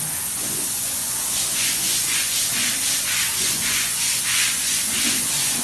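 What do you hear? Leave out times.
Paint spray gun hissing steadily as it sprays paint.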